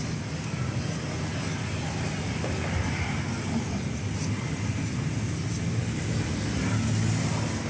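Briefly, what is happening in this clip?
Steady street traffic noise with repeated light chops of a cleaver shaving the husk off a young green coconut.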